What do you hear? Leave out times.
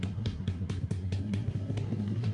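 Modified racing motorcycle engine idling loudly.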